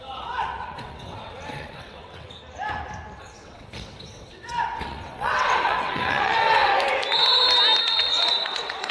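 Futsal game in a sports hall: players' voices and ball strikes on the wooden court, swelling into loud shouting around a chance at goal. A referee's whistle gives one long blast about three-quarters of the way through, and sharp ball knocks follow near the end.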